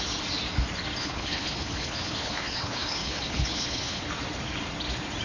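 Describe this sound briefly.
Birds chirping and singing in the trees over a steady low outdoor rumble.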